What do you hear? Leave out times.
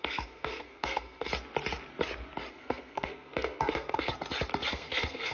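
Slime being mixed in a stainless steel bowl.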